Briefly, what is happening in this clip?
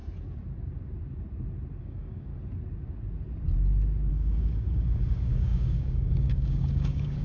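Car cabin noise while driving.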